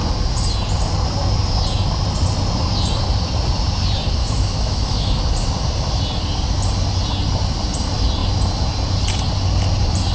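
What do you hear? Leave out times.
Outdoor ambience.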